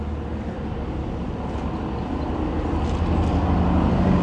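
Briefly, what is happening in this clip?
A motor vehicle drives past on the street over the general city traffic noise.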